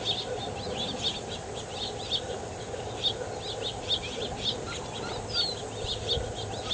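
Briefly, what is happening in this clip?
Birds calling: rapid high chipping notes throughout.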